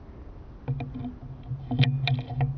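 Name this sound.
air rifle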